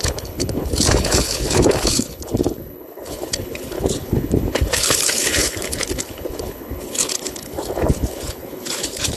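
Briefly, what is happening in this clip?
Crushed-stone ballast trickling and rattling out of the open doors of a G-scale model hopper car onto the track, in irregular bursts.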